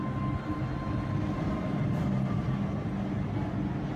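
Roller coaster train rumbling steadily along its steel track, swelling slightly about two seconds in.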